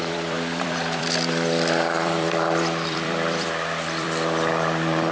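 A steady, even machine hum: one unchanging low tone with its overtones, with a few brief faint sounds over it.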